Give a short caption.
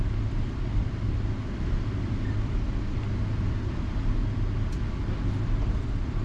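Steady low rumble of an airliner's passenger cabin.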